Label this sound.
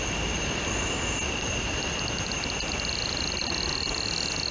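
insect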